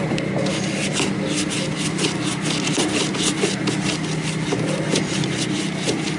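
A screwdriver turning the screw of a metal hose clamp to tighten it onto a coolant hose, with a run of irregular small clicks and scrapes of metal on metal, one sharper click about two and a half seconds in.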